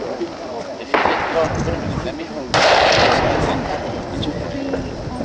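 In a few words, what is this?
gunshot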